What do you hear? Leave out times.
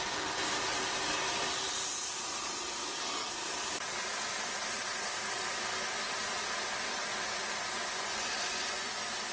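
Belt grinder running, grinding a steel knife blade against the belt.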